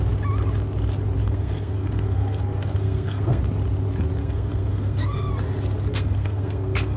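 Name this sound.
kitten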